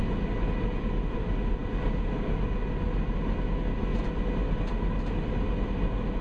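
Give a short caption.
Steady engine drone of the Condor Vitesse high-speed catamaran ferry under way, a constant hum of several steady tones over a dense rumble, with wind rushing over the microphone on the open deck.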